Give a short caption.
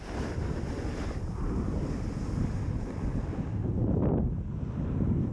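Wind buffeting an action camera's microphone during a fast downhill run on snow, with the hiss and scrape of edges on packed, groomed snow surging with each turn.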